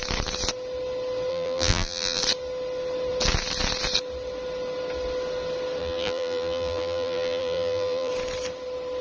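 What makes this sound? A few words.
welding arc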